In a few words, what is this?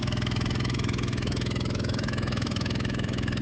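truck engine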